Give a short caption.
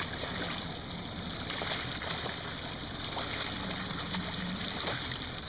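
Boat motor running at trolling speed under wind noise, with water splashing as a hooked fish thrashes at the surface beside the boat.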